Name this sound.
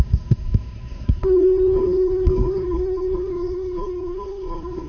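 singing bowl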